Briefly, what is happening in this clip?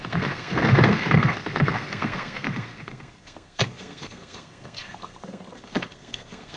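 A horse galloping.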